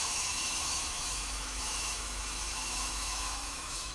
recorded june 4, 2008. - project: "hasenbrot - a private sound diary"